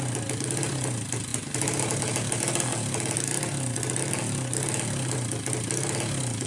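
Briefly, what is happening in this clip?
Single-cylinder four-stroke engine of a Yamaha Jupiter Z drag bike bored up to 200cc, running at idle through an open racing exhaust.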